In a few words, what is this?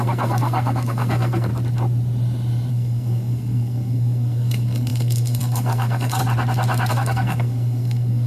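knife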